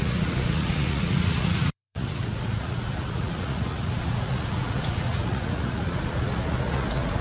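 Steady noisy hiss of outdoor background ambience, like wind on the microphone. It drops out to silence for a moment about two seconds in, and a few faint clicks follow later.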